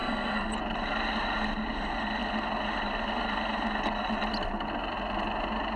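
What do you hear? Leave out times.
A 50cc four-stroke motorized-bicycle engine running steadily under way, holding a near-constant pitch.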